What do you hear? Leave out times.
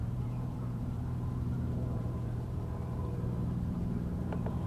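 A motor's steady low hum with several even tones.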